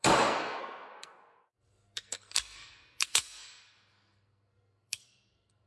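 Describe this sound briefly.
Sig Sauer P938 subcompact 9mm pistol firing two strings of shots, each shot echoing.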